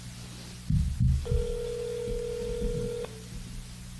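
Two knocks from a phone being handled near the microphone, then one steady telephone ringing tone about two seconds long from a speakerphone: the ringback tone heard while a call rings through to the other end.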